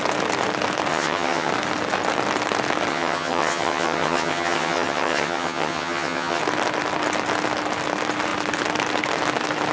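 Rain falling close to the microphone: a steady, dense crackle of many small drop ticks, with a faint steady hum under it.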